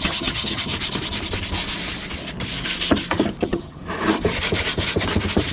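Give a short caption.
Dried mud being rubbed off a steel WW1 German M1916 helmet shell by hand, in fast back-and-forth scrubbing strokes.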